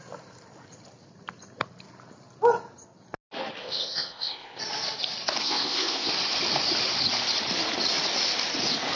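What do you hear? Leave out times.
Swimmer's arm strokes and kicks splashing through pool water.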